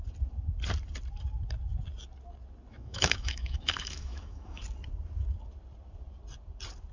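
Snap-off utility knife cutting and stripping bark from a willow stem: a scattered series of crisp crunches and cracks, the loudest about three seconds in, over a low rumble.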